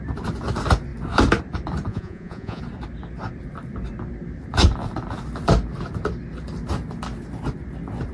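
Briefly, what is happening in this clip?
Hands picking at and slitting the packing tape on a cardboard shipping box.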